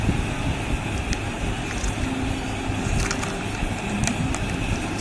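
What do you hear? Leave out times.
Steady background noise with a few faint clicks and crinkles from plastic-and-foil chocolate-egg packaging being peeled open and handled.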